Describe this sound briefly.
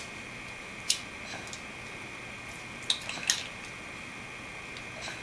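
Scattered clicks and knocks of small wooden and plastic toy train pieces being handled and bumped together.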